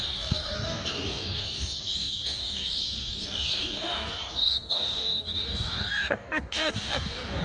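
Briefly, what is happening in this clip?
Pickup basketball game on a hardwood gym floor: a basketball bouncing and thudding on the court amid players' and spectators' voices calling out, all echoing in the large gym.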